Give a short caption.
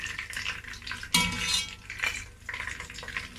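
Slotted spatula knocking and scraping against a pot and a plate as fried croaker pieces are lifted out of the frying oil.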